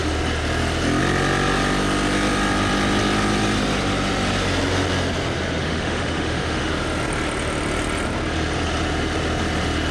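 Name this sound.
ATV engine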